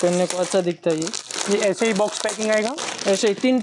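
Speech in Hindi over the crinkling of plastic packaging as plastic-wrapped garments in boxes are handled.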